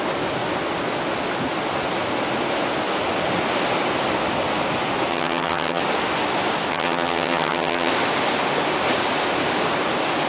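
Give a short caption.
Pacific Ocean surf breaking and washing over a flat, rocky shoreline: a steady rush of water.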